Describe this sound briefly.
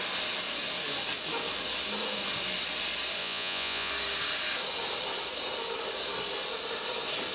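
Steady loud hiss of steam venting from a 15-inch gauge Romney, Hythe & Dymchurch Railway steam locomotive.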